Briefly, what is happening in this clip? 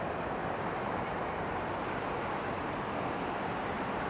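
Distant Boeing 767 jet engines at taxi power, heard as a steady low rumble of jet noise.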